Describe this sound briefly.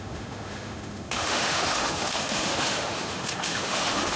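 A swimmer doing front crawl in open lake water.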